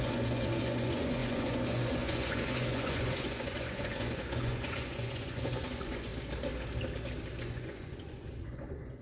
Sound effects > Objects / House appliances
A urinal flushing.